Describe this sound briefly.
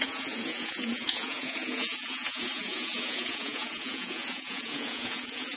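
Mashed potato and spice masala sizzling in hot mustard oil in a kadhai, a steady hiss with a few light scrapes of a metal spatula.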